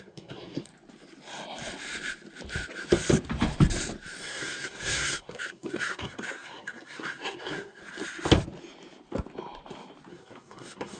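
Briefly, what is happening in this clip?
Scraping, rustling and a few sharp clicks as the connector of a thick 400-type coax cable is worked onto the rear socket of an SWR/wattmeter.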